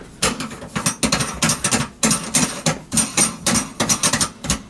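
Locking nut being spun by hand up the threads of a brass kitchen sink drain strainer to tighten it against the sink: a run of quick, irregular metallic clicks and scrapes, busier from about half a second in.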